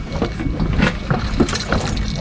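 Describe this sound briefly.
Steady low hum and rumble aboard a fishing boat, with scattered light knocks and clicks on deck.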